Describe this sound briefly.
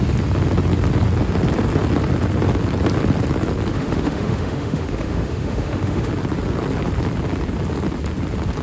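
Heavy tropical rain pouring steadily onto a paved lane and trees.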